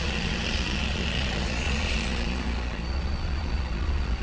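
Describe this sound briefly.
Isuzu Giga 285 PS truck's diesel engine idling steadily, just brought back to life with a replacement battery after it would not start following the truck's rollover.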